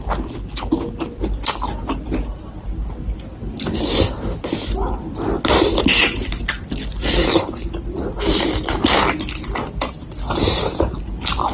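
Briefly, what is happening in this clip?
A person eating rice and chicken curry by hand, close to the microphone: chewing, biting and wet mouth sounds in irregular bursts.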